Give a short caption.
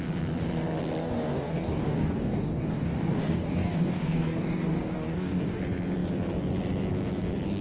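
Several 150 cc racing kart engines running hard as the karts race round a dirt track, a steady buzzing drone with the pitch rising and falling as they accelerate out of corners and pass by.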